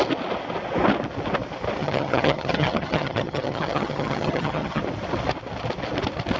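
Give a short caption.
Loud wind noise buffeting the microphone of a camera riding along on a road bike at about 26 to 27 mph, an uneven rushing noise that gusts and flutters constantly.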